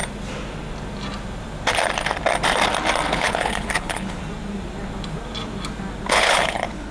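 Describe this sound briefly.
Light metal clinking and rattling of aluminium door-frame parts being handled against each other. It comes in bouts.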